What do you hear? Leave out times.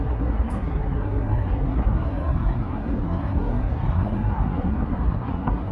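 City street ambience: a steady rumble of road traffic.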